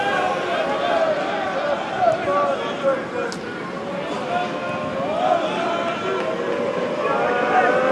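Football crowd in the stands singing a chant together, held sung notes over general crowd noise. There is a single sharp click about three and a half seconds in.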